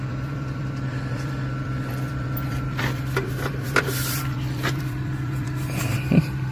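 A steady motor hum runs throughout, with a few light metal knocks and clanks from the steel battery-box side shield of a John Deere tractor being handled and pulled off.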